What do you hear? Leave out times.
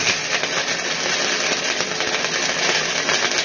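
Electric arc welder crackling steadily as a weld bead is run on steel.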